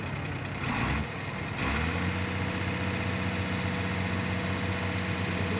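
An Iveco trial truck's diesel engine working in deep mud: a brief surge about half a second in, a short dip, then it revs up and holds a steady, higher engine speed under load.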